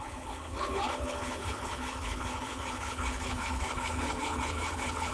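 Troxus Lynx e-bike's hub motor whirring as the throttle spins the wheel, its whine rising about half a second in and then holding steady.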